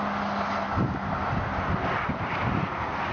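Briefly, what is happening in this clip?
Road traffic: cars passing one after another at speed, a steady rush of tyre and engine noise.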